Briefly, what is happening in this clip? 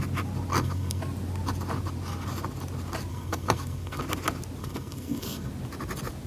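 Steel dip-pen nib scratching across textured watercolor paper in short, irregular strokes, faint, over a low steady hum.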